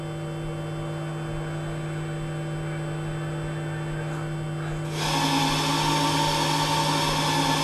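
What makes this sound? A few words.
medical positioning motor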